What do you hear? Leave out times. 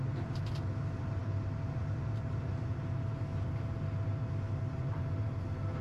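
Combine harvester with a draper header running, heard from close by on the header.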